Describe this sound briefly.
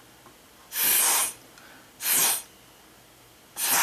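Six short puffs of breath blown through a drinking straw, each a brief rush of air, pushing wet watercolour paint across the paper in spreading streaks.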